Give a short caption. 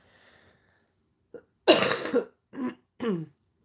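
A woman coughing and clearing her throat.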